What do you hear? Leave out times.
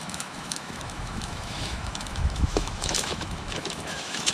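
Small kindling fire of twigs and dry grass crackling as it catches.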